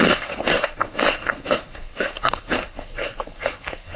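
Close-miked chewing of a crunchy chocolate ball: a quick run of sharp crunches, about three or four a second, loudest just after the start.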